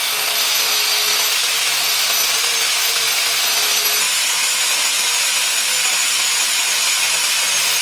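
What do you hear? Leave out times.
Angle grinder on a sliding carriage, its abrasive disc cutting into steel plate.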